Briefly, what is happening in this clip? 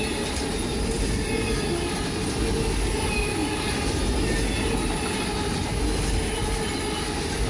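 Amtrak Auto Train's enclosed autorack cars rolling past close by: a loud, steady rumble of steel wheels on rail, with a thin steady whine riding above it.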